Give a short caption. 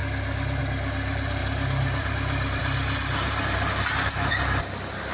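Cessna 182's single piston engine and propeller at taxi power, a steady low drone. It grows louder as the aircraft comes close.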